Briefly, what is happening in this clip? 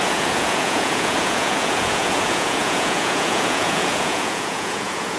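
Suwannee River whitewater rapids rushing.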